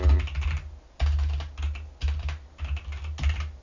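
Typing on a computer keyboard: runs of quick key clicks in short bursts with brief pauses between them.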